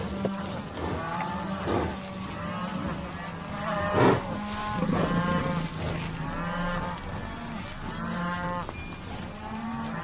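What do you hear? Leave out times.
Cattle mooing: many drawn-out and shorter moos overlapping one after another.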